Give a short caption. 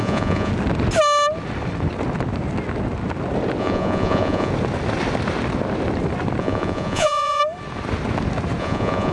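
Wind rushing over the microphone throughout.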